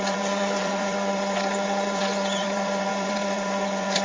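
A steady electrical hum, with a few faint clicks and a brief high squeak about two and a half seconds in, as a plastic laptop cooling fan is handled and pressed into place on the motherboard.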